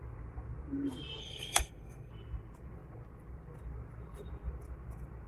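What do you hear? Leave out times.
Small scissors snipping through craft paper in a series of quiet, scattered cuts.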